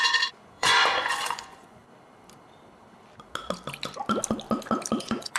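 Rock sugar and whole spices tipped from a bowl into an enameled cast-iron pot, landing in two short clattering rattles that ring briefly. From about three seconds in, red wine glugs out of a bottle into the pot in quick, uneven gurgles.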